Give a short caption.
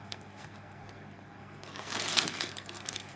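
Baking paper crinkling and rustling as it is lifted and peeled from a rolled cake, in two long stretches separated by a short pause. A few sharp knocks come before the crinkling starts.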